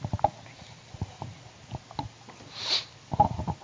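Handling noise from a handheld microphone: scattered soft knocks and rustles, with a short hiss about three seconds in followed by a quick cluster of knocks.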